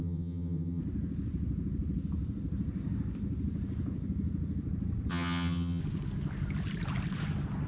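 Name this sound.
waves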